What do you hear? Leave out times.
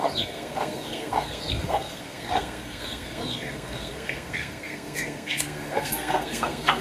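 Birds calling.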